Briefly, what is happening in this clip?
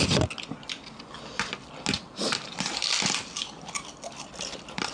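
Close-up eating sounds: chewing, crunching and wet smacks in an irregular run of small clicks.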